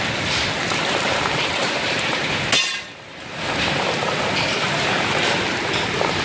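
Heavy rain mixed with small hailstones, hitting a wet porch floor and paving as a steady downpour with scattered ticks. About two and a half seconds in there is a sharp click, and the sound drops out briefly before the rain comes back.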